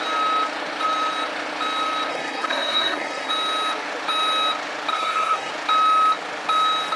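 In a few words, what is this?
reversing alarm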